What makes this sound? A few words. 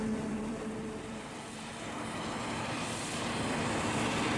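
forage harvester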